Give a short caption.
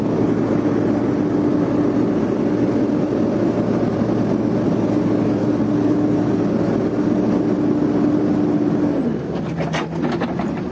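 JCB backhoe loader's diesel engine running hard under load as it pushes a loaded Tata truck uphill with its front bucket.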